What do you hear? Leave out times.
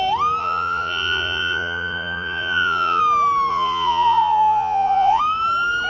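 Emergency-vehicle sirens from a passing fire-truck convoy.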